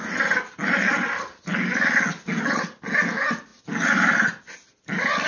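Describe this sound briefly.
Dogs play-growling while wrestling.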